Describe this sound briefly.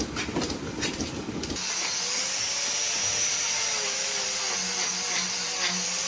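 Milking-parlour machinery running with a dense mechanical rumble and frequent clicks and clanks of milking clusters and fittings as units are handled.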